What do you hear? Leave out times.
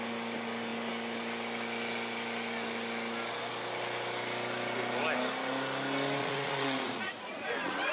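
A portable fire pump's engine running flat out at a steady, droning pitch while it drives water through the attack hoses.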